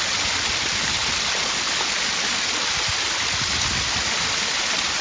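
Woodland brook running over a series of small stone steps: a steady, even rushing of water.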